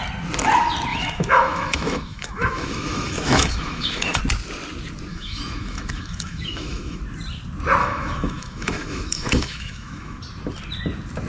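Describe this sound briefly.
Metal snips clipping through a sheepshead's stiff fin spines: a run of sharp, irregular clicks and crunches.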